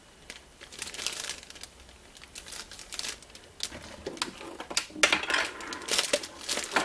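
Clear plastic bag crinkling as the new multimeter sealed inside it is handled and turned over, in irregular rustles that get busier in the second half.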